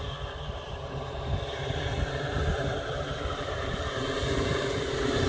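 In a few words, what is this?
drone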